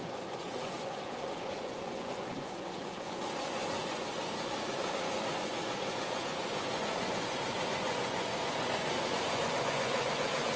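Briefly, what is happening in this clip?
Engine of a 1987 International 1954 single-axle truck running as the truck drives slowly across a gravel yard.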